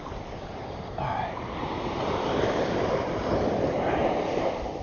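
Surf washing onto a sandy beach, swelling about a second in and easing off near the end, with wind on the microphone.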